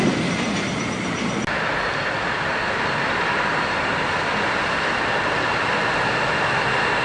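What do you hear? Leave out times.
Diesel locomotive of a freight train, a WDG 3A, with its engine running steadily: a low, even hum over a constant hiss.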